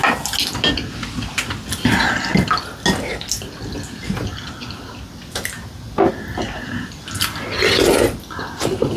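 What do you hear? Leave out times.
Wooden chopsticks and spoons clicking irregularly against ceramic bowls and plates while two people eat soup, with short bursts of slurping and eating noises.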